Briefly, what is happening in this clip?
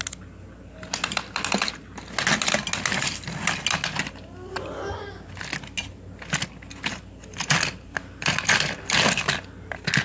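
Irregular clattering, clicking and knocking of toy trains and track pieces being handled and moved about.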